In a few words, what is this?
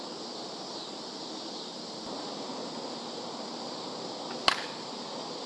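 softball bat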